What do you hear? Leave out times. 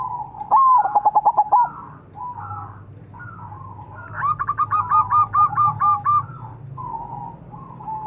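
Zebra dove (perkutut) cooing. It gives bursts of rapid, stuttering trilled notes.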